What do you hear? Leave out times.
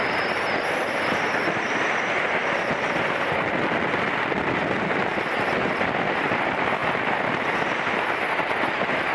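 Wind buffeting the microphone of a camera on a moving motorcycle, making a steady, loud rush with fine crackling, which covers any engine sound.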